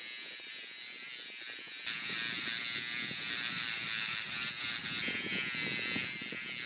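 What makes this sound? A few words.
rotary tool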